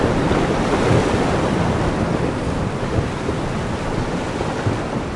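Ocean surf washing steadily, easing slowly in level.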